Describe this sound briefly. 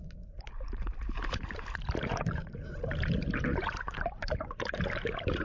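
Underwater sound around a freediver: a steady low rumble of moving water with scattered knocks and clicks.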